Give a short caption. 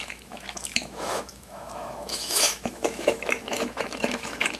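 Close-miked wet chewing and biting of soft skewered Korean fish cakes (eomuk) soaked in broth, a rapid run of small squishy clicks.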